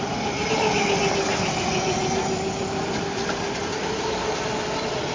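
Small electric scooter's motor whining steadily, its pitch sagging slightly.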